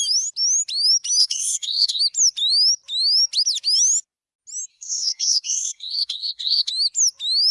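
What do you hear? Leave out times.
Sayaca tanager singing: long runs of rapid high notes, each a quick slide up or down, broken by three short pauses.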